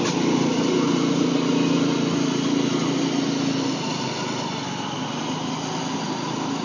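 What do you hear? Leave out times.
A small engine humming steadily in the background under a constant hiss.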